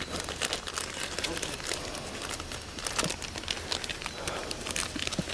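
Plastic bag crinkling and rustling as it is handled close to the microphone: a dense, irregular run of sharp crackles that starts abruptly.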